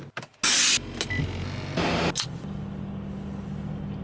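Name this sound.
car engine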